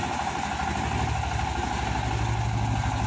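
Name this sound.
tractor engine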